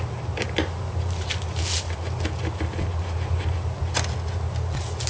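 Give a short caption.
Scattered sharp metallic clicks and taps of a screwdriver working the screws of a boat seat's metal slider and swivel mount.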